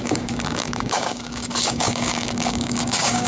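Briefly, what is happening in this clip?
Trading card packaging, plastic and foil wrapper, being torn open and crinkled.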